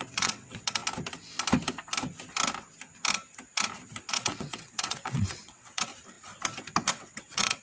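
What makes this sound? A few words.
printer parts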